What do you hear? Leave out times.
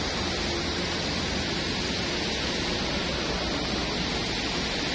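Muddy river water rushing steadily over a concrete weir at a dam, a continuous even roar.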